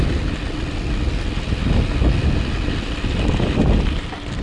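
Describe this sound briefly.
Wind buffeting the microphone of a mountain biker's point-of-view camera, over the rumble of knobby tyres rolling on a dirt trail. A few louder jolts from bumps in the trail.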